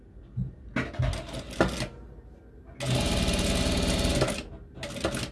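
Sewing machine stitching a seam through cotton fabric: a few short bursts, a steady run of about a second and a half, then more short bursts near the end. The short back-and-forth runs are backstitching to lock the seam.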